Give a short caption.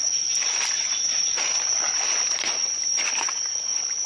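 Insects chirring in a steady, unbroken high tone.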